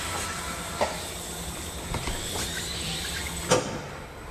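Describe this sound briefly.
Electric STILL reach truck's hydraulics humming steadily as its forks slide into a pallet in the rack.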